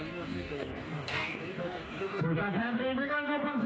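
Men's voices talking, with clearer, louder continuous speech from about halfway through.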